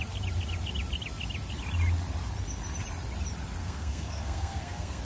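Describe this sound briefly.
Wind buffeting the microphone as a steady low rumble.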